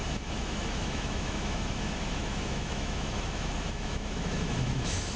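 Helicopter cabin noise: the engine and rotor running steadily in flight, heard from inside the cabin.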